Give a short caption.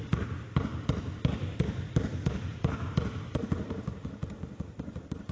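A basketball dribbled low and fast on a hardwood court floor in a V pattern, switching hands, in a quick, even run of bounces.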